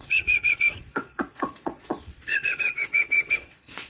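A bird calling: two quick runs of short, even whistled notes, about seven a second, with a handful of sharp falling notes between the runs.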